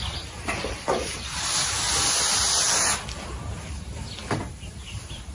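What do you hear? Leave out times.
A few faint, sharp knocks and clicks, about five spread over the stretch.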